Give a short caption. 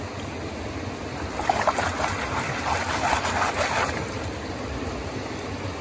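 A river rushing steadily, with several louder bouts of water and gravel being sloshed and rattled in a gold pan and classifier.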